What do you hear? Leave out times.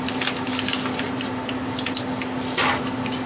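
Metal mixing bowl and utensils clinking and scraping as small pond smelt are tossed in flour.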